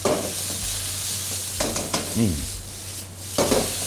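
Cooked red jasmine rice and chopped kale stems sizzling in an oiled wok as they are tossed and stirred with a spatula, with a few sharp clatters of the spatula and food against the wok.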